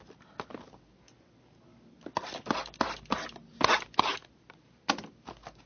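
Foil trading-card packs and cardboard card boxes being handled: scattered short crinkles and scrapes, thickest from about two seconds in.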